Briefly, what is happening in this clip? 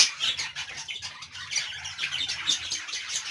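A colony of budgerigars chattering and chirping continuously, many birds at once.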